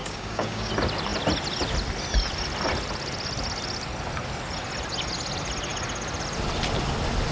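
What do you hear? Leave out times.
Outdoor ambience: a steady background hiss with birds chirping and trilling, and a few sharp knocks.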